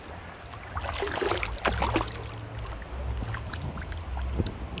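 Irregular splashing and sloshing of river water as a hooked bass thrashes at the surface and is brought in by hand, over a low steady rumble.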